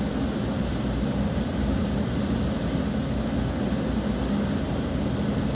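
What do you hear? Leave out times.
Steady low drone of a ship's engines, a hum of several steady tones, under an even rushing noise of water and air as the ship moves through the canal.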